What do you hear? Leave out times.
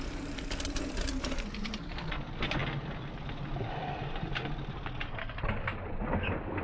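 Mountain bike being ridden over a trail, heard from the rider.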